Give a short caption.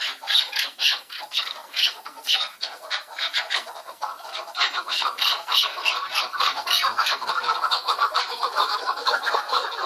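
Chukar partridges calling without a pause, a rapid run of repeated chuck notes.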